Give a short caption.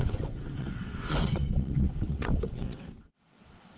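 A kayak paddle working the water, with knocks and splashes over a low rumble on the microphone.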